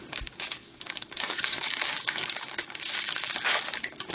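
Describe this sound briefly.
Foil trading-card pack wrapper being torn open and crumpled by hand.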